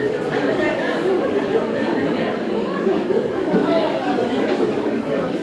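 Many voices chattering at once, overlapping and indistinct, in a large hall: a roomful of students talking among themselves.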